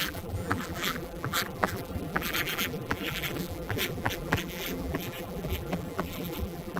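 Stylus writing on a tablet's glass screen: faint short scratches and light taps of the pen tip as words are handwritten.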